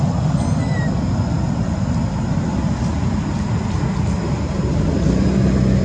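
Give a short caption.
A motor vehicle engine running steadily.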